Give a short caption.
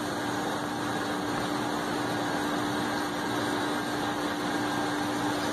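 Steady low electrical hum over faint background hiss.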